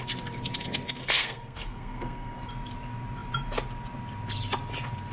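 Eating sounds: scattered small clicks, cracks and wet smacks as cooked Dungeness crab is picked apart by hand and chewed, and a piece is dipped into butter sauce.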